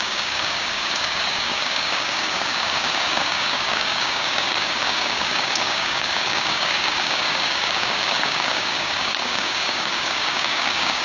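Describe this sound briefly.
Steady rain falling on a canvas poncho-tarp shelter (a waxed Soviet Plash Palatka rigged over a tarp), a constant hiss with scattered sharper drops striking the canvas.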